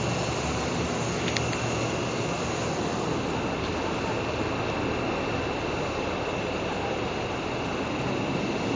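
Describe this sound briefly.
Plastic instant-onigiri pouch being handled and opened, with a few sharp crinkles and crackles.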